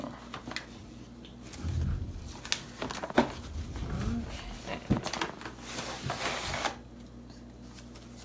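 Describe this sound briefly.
Rustling and handling sounds.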